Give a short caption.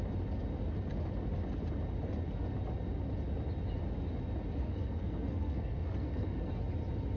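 Cabin noise of an Airbus A320neo taxiing: a loud, steady low rumble from its CFM LEAP-1A engines at low thrust, heard through the cabin wall, with a faint steady whine above it.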